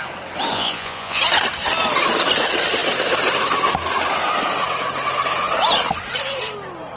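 Radio-controlled electric monster truck running hard on a dirt track: its motor whine rises and falls as it revs, over the hiss of tyres throwing dirt. Two sharp knocks come through, one about halfway and one near the end.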